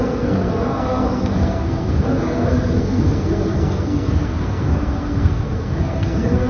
Ljudski vrt Stadium, Mladinska ulica, Maribor, Slovenia - aerobics class
the area around the stadium is very active with sports and physical ativities - from immediately outside the stadium an aerobics class could be heard taking place inside one of the buildings across the street.
14 June 2012